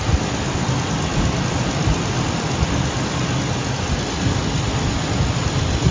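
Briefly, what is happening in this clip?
Ford Ranger's 4.0-litre V6 idling steadily under an open hood while it warms up to test the heater.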